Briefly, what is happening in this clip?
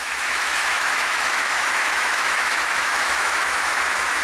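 Large audience applauding in an auditorium.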